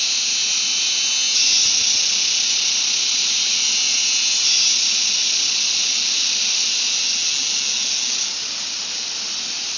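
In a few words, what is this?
cicadas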